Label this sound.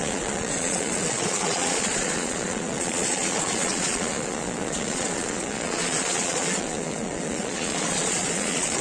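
river waves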